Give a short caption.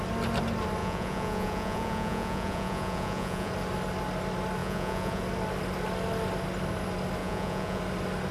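Claas Scorpion 756 VariPower telehandler's diesel engine working under load, with a whine that rises and falls in pitch as it drives and works the boom to scoop and lift a grab of manure.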